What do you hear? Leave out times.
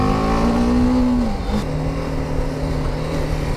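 BMW G 310 GS's 313 cc single-cylinder engine running as the bike pulls away and rides through traffic.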